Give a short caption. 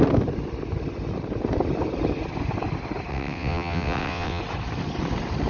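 Engine of a wooden river ferry boat running steadily while the boat is underway; the boat is fitted with a car-type engine. Wind buffets the microphone over the engine noise.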